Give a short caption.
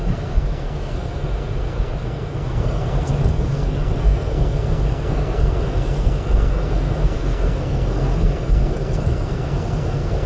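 Steady low rumble of a moving car's road and engine noise, heard from inside the cabin.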